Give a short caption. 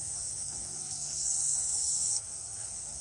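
High, steady insect buzzing.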